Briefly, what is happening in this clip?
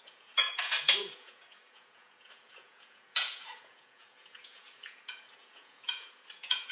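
Metal serving spoon clinking and scraping against a ceramic bowl and plates as food is scooped out. The clinks are sharp.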